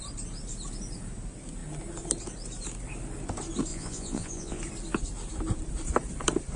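A few faint clicks and handling sounds of a plastic motorcycle indicator flasher relay being pulled from its wiring connector and a new one plugged in, with birds calling faintly in the background.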